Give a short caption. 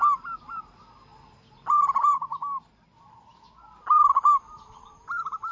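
Local zebra dove (perkutut) singing steadily.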